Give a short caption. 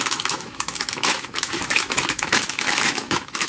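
Foil-and-plastic lure pouch being torn open and handled, a dense, irregular run of sharp crinkles and crackles, with the clear plastic tray of soft-plastic baits pulled out of it.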